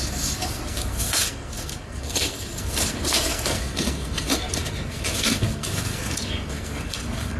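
A handful of separate sharp knocks and clicks, about one a second, over a low steady hum.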